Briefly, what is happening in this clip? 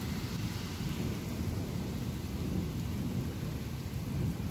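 Heavy rain pouring steadily.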